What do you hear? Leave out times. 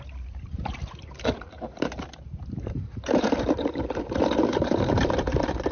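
Plastic toy cars clicking and knocking against each other.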